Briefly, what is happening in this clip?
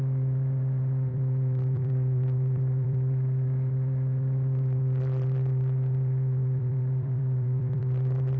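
RC model airplane's motor and propeller heard from its onboard camera in cruise flight: a steady droning hum holding one pitch, with a few faint ticks.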